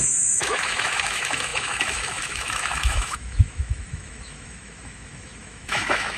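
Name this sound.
water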